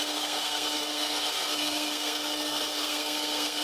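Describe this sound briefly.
Three-spindle CNC wood router running.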